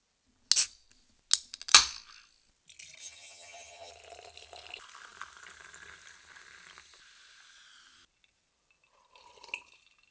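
A few sharp glassy clinks and clatters, then hard cider poured over ice into a glass mason-jar mug, a fizzing pour of about five seconds that stops sharply, and a short sip near the end.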